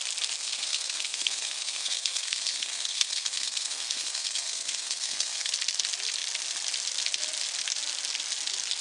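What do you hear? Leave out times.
Spring water seeping out of a sandstone cliff and falling as a steady, dense patter of drops onto wet rock, sounding like rain.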